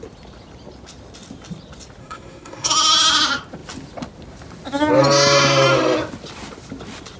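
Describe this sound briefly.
Zwartbles lambs bleating: three bleats, the first and last long.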